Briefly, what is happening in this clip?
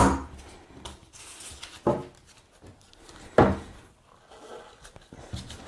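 A small clamp and thin sheet metal being handled and tightened onto a carbon bike frame to press on a fresh resin patch. The sound is a run of irregular clicks, knocks and scrapes, with a few short squeaky sounds among them.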